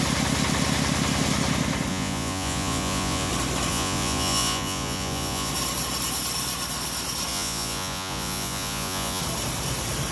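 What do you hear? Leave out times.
Homemade engine-driven bandsaw mill running steadily with an even low throb, its band blade sawing through a mahogany log.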